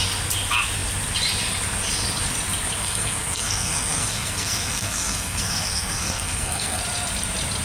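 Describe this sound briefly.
Frogs and insects calling during rain: a steady high-pitched trill throughout, with repeated bursts of pulsed calls that come and go, over a soft hiss of rain.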